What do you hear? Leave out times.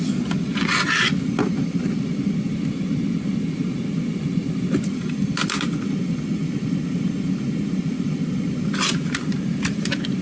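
Plastic CD jewel case being handled and opened: about ten sharp plastic clicks and snaps, with a few short scrapes and rustles.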